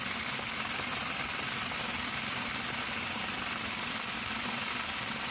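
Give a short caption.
Homemade electric corn grinder running steadily, its motor driving the grinder as dried corn feeds down from a bucket hopper and is ground into grits. The mechanical running and grinding noise goes on without a break or change in level.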